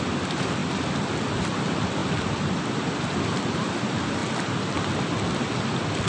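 Steady rushing noise of a fast-flowing, swollen river.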